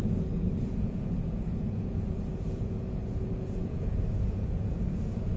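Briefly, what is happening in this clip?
Alstom Citadis 302 tram running on its rails, heard from inside the passenger cabin: a steady low rumble of wheels on track under a traction-motor whine.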